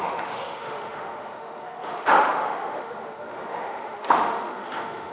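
Squash ball being struck by rackets and hitting the court walls during a rally: sharp smacks, the two loudest about two seconds apart, with smaller hits between.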